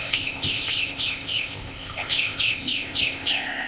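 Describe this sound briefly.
Rural outdoor ambience: a steady high-pitched drone throughout.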